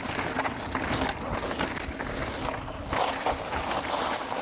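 Mountain bike tyres rolling over a loose, rocky trail: a crunching rush of gravel with many clicks and knocks from stones, loudest about three seconds in as a rider passes close.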